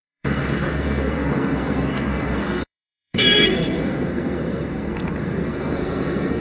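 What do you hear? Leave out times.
Compressed air hissing on and off from an air hose as a scooter tyre is inflated. After two brief cuts, steady outdoor traffic noise, louder.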